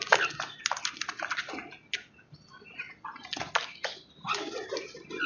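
House crows pecking food from a plastic bowl: irregular light taps and clicks of beaks on the bowl and the food.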